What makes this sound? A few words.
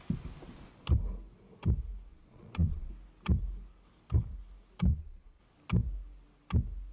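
pole pounding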